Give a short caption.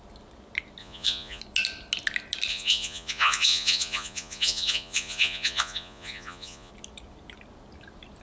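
Whisk beating eggs in a glass measuring jug.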